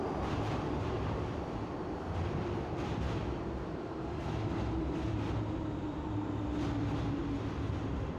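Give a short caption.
MTR M-Train electric multiple unit arriving and braking to a stop at a platform.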